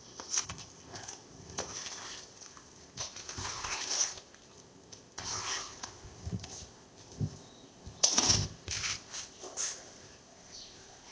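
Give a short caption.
Kitchen handling sounds: a ladle knocking in an aluminium pot of gruel and a spoon clinking and scraping on a steel tray as cooked fish is picked off the bone, with light rustling between.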